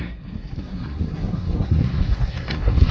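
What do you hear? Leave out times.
Mountain bike rolling over a rough, stony dirt trail: tyres crunching on gravel and the bike rattling, with frequent sharp knocks and a low wind rumble on the microphone.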